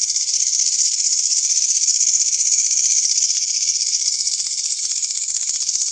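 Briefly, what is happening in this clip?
Katydid calling: a loud, steady, high-pitched buzzing trill that never breaks.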